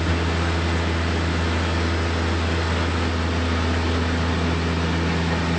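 Steady drone of a small turboprop passenger plane's engines and propellers, heard inside the cabin near the cockpit, with a strong low hum and fainter higher tones holding constant.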